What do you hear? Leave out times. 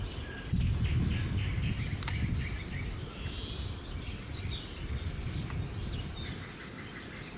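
Birds chirping and calling in many short, high notes throughout, with a low rumble that comes and goes.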